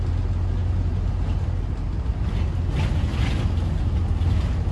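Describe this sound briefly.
Scania N230UD double-decker bus under way, heard from the upper deck: a steady low drone from its five-cylinder diesel engine under road noise.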